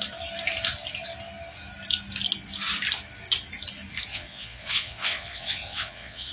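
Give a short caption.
Several cats crunching dry kibble: irregular crisp clicks, over a steady high-pitched whine.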